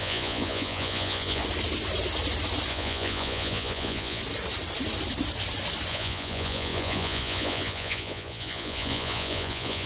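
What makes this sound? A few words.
water lapping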